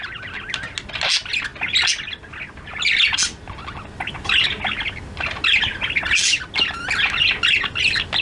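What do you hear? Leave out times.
A flock of budgerigars chirping and warbling together: a dense, continuous chatter of trills broken by sharp high chirps, with a few brief lulls.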